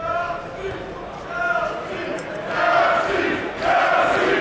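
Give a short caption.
Boxing crowd chanting and shouting.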